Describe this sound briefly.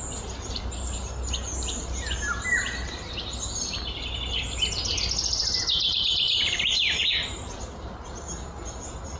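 Birds calling.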